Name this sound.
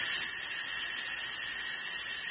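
air valve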